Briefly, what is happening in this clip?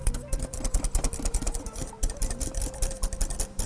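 Small wire whisk beating a milk and cornstarch cream in a stainless steel saucepan: fast, continuous metallic clicking and scraping of the tines against the pan as the cream thickens on the heat.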